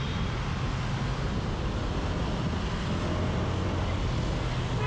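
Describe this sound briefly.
Honda Click 125i scooter's single-cylinder engine running under a steady rush of wind and traffic noise while riding in slow city traffic.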